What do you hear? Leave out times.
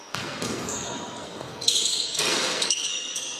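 Basketball being dribbled and bouncing on a wooden gym floor, with repeated sharp thuds and high squeaks of sneakers on the boards, echoing in a large hall.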